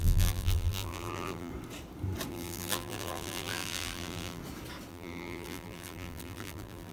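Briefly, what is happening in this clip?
Foam tail half being slid onto a rod spar and pressed against a plastic and foam fuselage: faint rubbing, scraping and small clicks of the parts.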